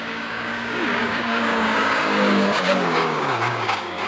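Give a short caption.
Engines of rally-prepared hatchbacks, a Renault Clio among them, revving up and down in quick rises and falls as each car threads a cone slalom.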